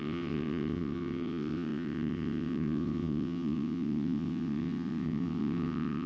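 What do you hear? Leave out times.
Federal Signal STL-10 outdoor warning siren winding down: its single tone slides slowly and steadily lower and fades, as the rotor coasts after the motor is cut. Gusts of wind buffet the microphone throughout.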